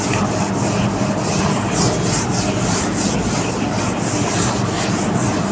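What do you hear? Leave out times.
A cloth duster wiping marker off a whiteboard in repeated rubbing strokes.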